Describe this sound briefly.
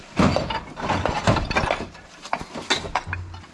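Roof tiles clinking and knocking against one another and the trailer as they are loaded by hand into a small box trailer. It comes as irregular clatter.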